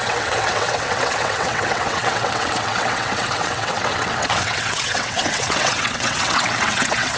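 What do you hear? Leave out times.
Tap water pouring into a metal basin full of eggplants and splashing as hands rub and rinse them.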